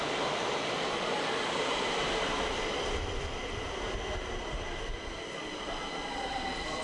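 Stockholm metro train running along the track: a steady rumble with several steady high whining tones over it. The rumble swells about two and a half to five and a half seconds in, and a higher whine joins near the end.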